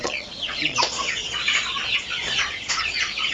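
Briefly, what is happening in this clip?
Tiger chickens clucking and squawking while being handled and put into a plastic crate, with a few sharp knocks.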